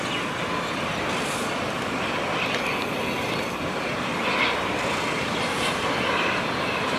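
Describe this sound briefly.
Steady, even drone of a passing container ship and the harbour tug working alongside it, with a faint constant hum in it.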